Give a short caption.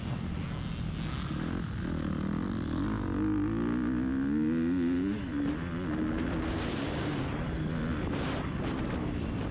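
Motocross bike engine under hard riding, its pitch repeatedly climbing and falling back as it accelerates and eases off.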